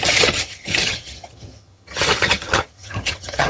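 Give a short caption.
Paper and cardboard rustling and crinkling in fits and starts as cards and papers are handled and packed into a cardboard box.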